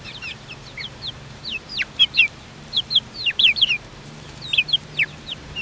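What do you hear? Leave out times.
Young Polish bantam chickens, about two and a half months old, peeping.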